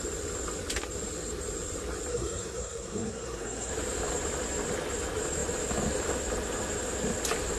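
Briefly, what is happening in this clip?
A pot of broth at a rolling boil on a portable butane gas stove: the burner's steady flame hiss and rumble with bubbling, and a few light clicks of chopsticks against the pot.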